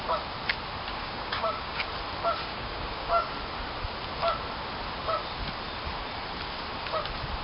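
Geese honking, short calls repeated about once a second, with a couple of faint clicks of a digging tool in the soil.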